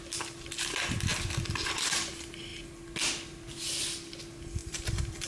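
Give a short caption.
A microSD card's retail package being torn open by hand: irregular tearing and crinkling of the card backing and clear plastic blister.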